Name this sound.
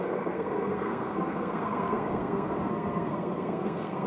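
carpet extractor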